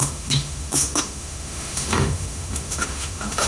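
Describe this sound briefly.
A metal spoon scrapes and taps on a toasted burger bun as sauce is spread over it, and the bun is handled: a dozen or so short, irregular scrapes and clicks.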